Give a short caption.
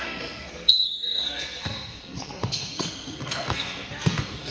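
A basketball bouncing on a hardwood gym floor as players dribble, mixed with players' indistinct voices and calls echoing in a large gym.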